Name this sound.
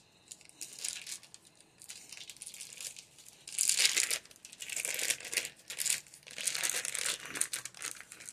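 food wrapper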